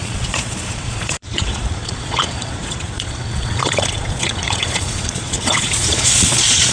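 Wet mud and water being scooped by hand out of a hole dug in soil: scattered wet scrapes and clicks, growing busier near the end.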